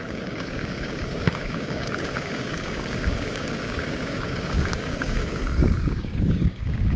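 Bacon-wrapped trout frying in a pan on a camp stove: a steady sizzle with scattered small pops of fat. Low rumbles of wind on the microphone come in near the end.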